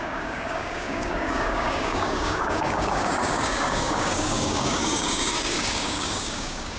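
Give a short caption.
A vehicle passing close by.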